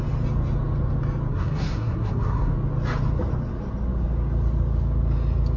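Low, steady rumble of a car heard from inside its cabin, dropping lower about halfway through, with a few faint rustles or breaths over it.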